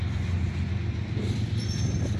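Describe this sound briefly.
CN diesel locomotives hauling a double-stack intermodal container train past at close range, picking up speed. A heavy steady engine drone runs under the rumble of the container well cars.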